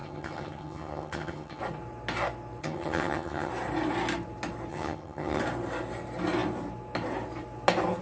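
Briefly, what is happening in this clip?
Metal spoon scraping and tapping against a small 8-inch frying pan while stirring thick sausage milk gravy, in irregular strokes over a steady low hum.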